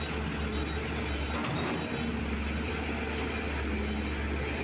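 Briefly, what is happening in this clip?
Diesel engines of light dump trucks running steadily, one driving slowly close by.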